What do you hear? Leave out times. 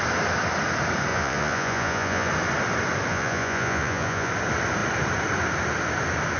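Steady rush of a waterfall pouring into a plunge pool.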